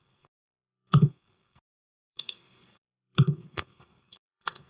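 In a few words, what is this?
clicking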